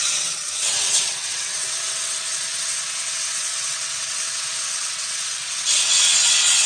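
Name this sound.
tool scraping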